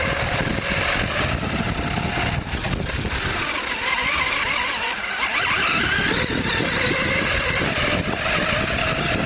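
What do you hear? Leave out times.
FTX Enrage 1/10-scale RC buggy's motor whining up and down with the throttle, heard from a camera on the car, over a heavy rumble of wheels and wind.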